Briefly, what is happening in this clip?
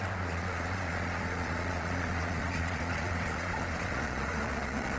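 Heavy-equipment diesel engine running steadily with a low drone.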